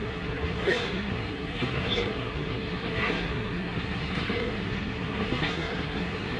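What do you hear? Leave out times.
Union Pacific freight train passing a grade crossing: a steady rumble.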